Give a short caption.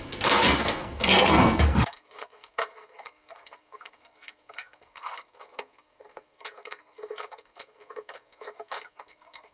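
Laundry being moved from a front-loading washing machine into a tumble dryer.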